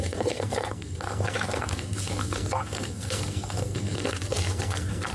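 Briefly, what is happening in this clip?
Wet squelching and crackling of soaked soap and thick lather being squeezed and kneaded by hands, a continuous run of small squishes and popping bubbles.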